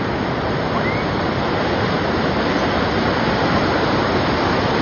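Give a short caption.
Ocean surf: waves breaking and white water washing in, a steady rushing noise.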